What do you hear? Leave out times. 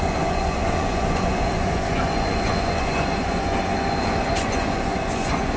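TCDD DE 33078 diesel locomotive running steadily during a slow reverse shunting move: an even engine drone with a steady whine over it.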